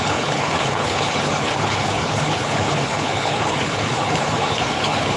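A pot of pork and vegetable soup boiling on an electric stove: a steady bubbling hiss with faint small pops, over a low steady hum.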